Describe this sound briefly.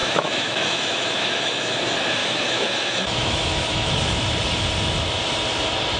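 Electric blower running steadily, forcing air through a charcoal forge fire to heat a crucible of aluminum scrap to melting: a loud, even rush of air with a faint hum.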